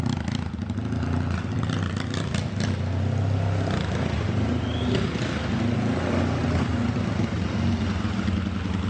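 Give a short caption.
Honda CG Today motorcycle's single-cylinder four-stroke engine running steadily, after its repair.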